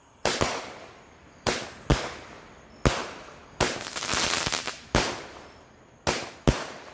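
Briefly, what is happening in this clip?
A Cutting Edge Diamondback 16-shot fireworks cake firing.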